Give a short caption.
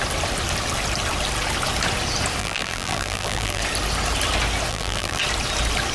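Steady trickle of running water, broken a handful of times by sharp light clicks of thin bamboo strips knocking together as they are laid into a lattice.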